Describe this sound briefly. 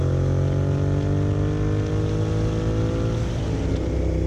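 2001 Suzuki SV650's 90-degree V-twin accelerating hard through the gears.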